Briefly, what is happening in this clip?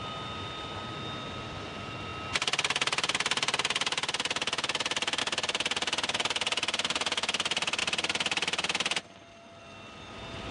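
UH-1Y Huey helicopter heard from inside the open cabin, its turbine and rotor running steadily.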